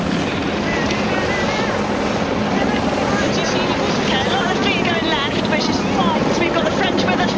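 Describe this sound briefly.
Water and wind noise around a racing 470 dinghy in choppy water, with faint, indistinct voices and a steady low hum underneath.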